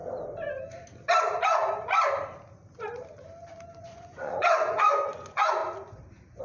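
A dog barking in sharp bursts, two quick runs of three barks, with a long held howl between them and a single bark near the end.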